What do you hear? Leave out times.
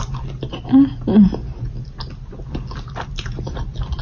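A person chewing a mouthful of grilled cheese sandwich close to the microphone: a run of small wet clicks and crunches.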